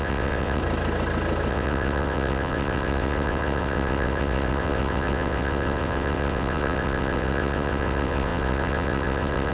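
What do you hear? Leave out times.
Idling engine running at an even pitch: a low hum with a fixed set of higher tones above it. It does not change throughout.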